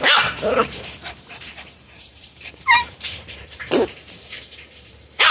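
Pet dogs giving four short, separate yelps with quiet gaps between them; one, near the middle, is a brief rising cry.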